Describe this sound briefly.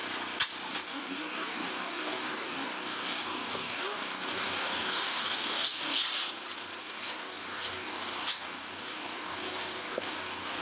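Steady whirring of an electric fan under the hiss and crackle of rice puffing in hot sand in an iron wok.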